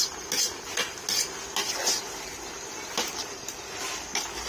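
Metal spoon clinking and scraping against an aluminium pot as bamboo shoots are stirred with curry paste, about eight irregular knocks.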